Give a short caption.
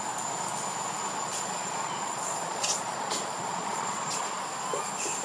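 Steady high-pitched buzz of insects, with a few short faint clicks.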